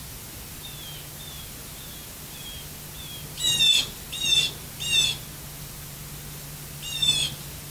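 American crows calling: a soft, high call repeated about twice a second, then loud nasal caws, three in quick succession in the middle and one more near the end.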